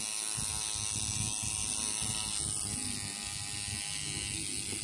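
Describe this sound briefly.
Homemade wood-frame eight-wrap coil tattoo machine running on about 8.8 volts from its power supply.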